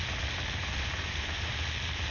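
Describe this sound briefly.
NASCAR stock car's V8 engine running at speed, heard through a GoPro on the car's roof: a steady, loud drone with rushing noise over it, in which the lifts off and back onto the throttle are hard to make out.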